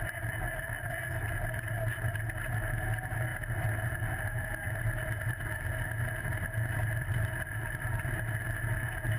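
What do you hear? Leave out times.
Off-road buggy's engine running at a steady, nearly unchanging pitch as it drives along a dirt road, with rumble from the tyres on the rough surface.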